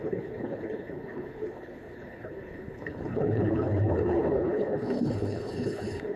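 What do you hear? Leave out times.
A scuba diver breathing through a regulator, heard underwater over a steady watery wash.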